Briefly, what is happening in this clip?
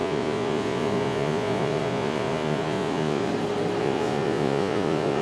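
Cooling fans of a powered-up Tevo Tornado 3D printer running, a steady whirring hum with a constant tone.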